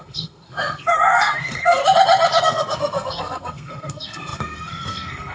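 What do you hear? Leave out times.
Rooster crowing.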